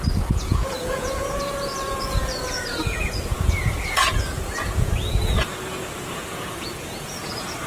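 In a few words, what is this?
birds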